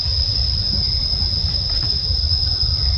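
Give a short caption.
Steady high-pitched drone of insects, one unbroken tone, over a low rumble.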